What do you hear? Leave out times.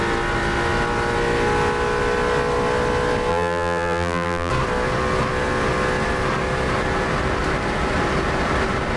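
Holden HQ Monaro V8 race engine heard from inside the cockpit.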